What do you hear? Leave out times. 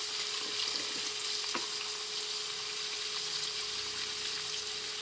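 Marinated chicken giblets and beef tendon sizzling and simmering in their juices in a frying pan on an induction cooktop: an even bubbling hiss with a steady hum underneath and two light clicks.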